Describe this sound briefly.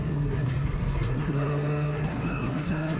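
Rally car engine heard from inside the cockpit at full throttle, its pitch climbing through each gear and dropping at every upshift, several times over.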